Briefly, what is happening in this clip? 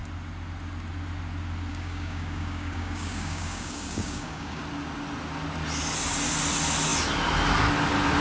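Irish Rail diesel railcars: first a 29000-class unit approaching with a low engine hum.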